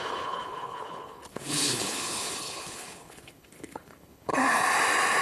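A man's slow, deep yoga breathing, heard close to the microphone: three long rushes of air of about two seconds each, with a pause of about a second before the last one.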